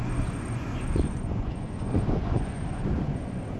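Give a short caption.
Wind rumbling on the microphone over open water.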